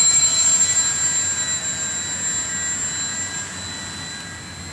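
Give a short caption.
Radio-controlled Monocoupe 90A park-scale model airplane flying overhead.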